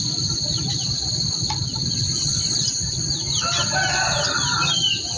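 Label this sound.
bulbul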